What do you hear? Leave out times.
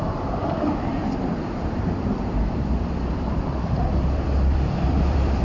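City street traffic noise.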